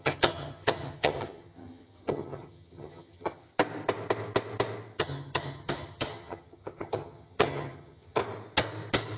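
Hammer striking a steel hub-nut spanner, a string of sharp knocks about two to three a second with a short lull about two and a half seconds in. The blows are meant to shock loose the tub hub nut on a washing-machine gearbox shaft, which may be rusted on.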